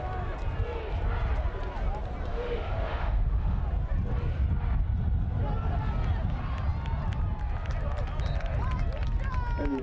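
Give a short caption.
Spectators in a football crowd talking and calling out over one another, several voices at once, over a steady low rumble.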